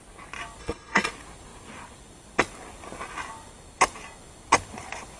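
Steel spade blade striking into dry, clumpy earth, five sharp strikes roughly a second and a half apart, each followed by a short scrape and patter of loosened soil.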